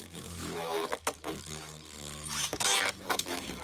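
Beyblade Burst spinning tops whirring in a plastic stadium while a second top is launched in. There are sharp clacks as the tops strike each other and the stadium, and a loud scraping burst about three seconds in.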